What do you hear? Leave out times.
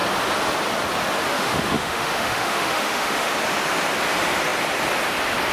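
Surf breaking steadily on a beach, with wind rushing over the microphone.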